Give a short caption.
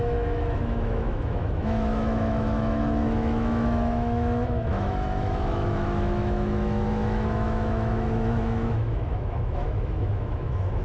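Race car engine heard from inside the cockpit under hard driving, its pitch climbing through each gear and dropping back at every shift.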